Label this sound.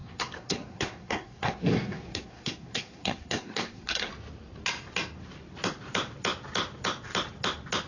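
hammer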